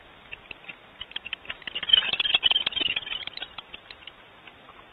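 Barn owls scrambling in the wooden nest cavity: a rapid run of scratches and clicks from talons and wings on wood and debris, densest about two to three seconds in, then dying away.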